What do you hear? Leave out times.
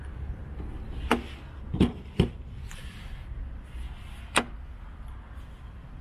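Sharp clicks and knocks of a Tesla Supercharger connector being taken from its post and latched into a Model S charge port.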